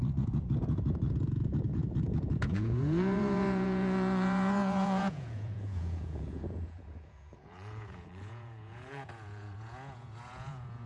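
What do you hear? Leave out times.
Can-Am Maverick X3 side-by-side's turbocharged three-cylinder engine revving up and down again and again as it slides through donuts on studded tires in packed snow.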